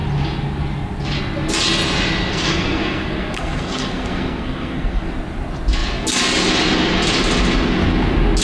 El Maarad, Tarablus, Libanon - oscar niemeyer dome tripoli activation
Activation of the natural acoustics of the 'experimental theater dome' at the Rachid Karami International Fair build designed by legendary Brazilian architect Oscar Niemeyer in 1963.